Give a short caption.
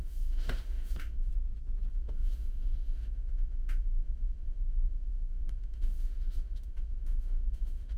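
Steady low drone of the ferry's engines and hull.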